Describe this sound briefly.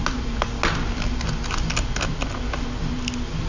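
Small scattered clicks and ticks of a precision screwdriver turning out the screws that hold a 2015 MacBook Pro's logic board down.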